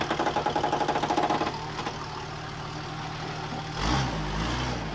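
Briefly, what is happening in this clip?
Off-road 4WD engines revving up and down in short bursts as the trucks crawl over rocks, with sharp knocks from tyres and chassis striking rock.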